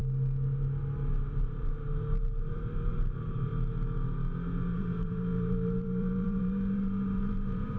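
Mazda Miata's four-cylinder engine heard from inside the cabin, pulling hard under acceleration, its pitch climbing slowly and steadily.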